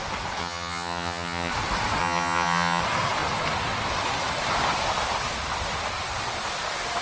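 Sea waves breaking and washing over rocks along the shore, with wind buffeting the microphone: a steady rush of noise with a low rumble that swells a little in the middle.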